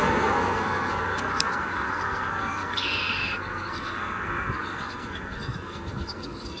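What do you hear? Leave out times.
Outdoor ambience.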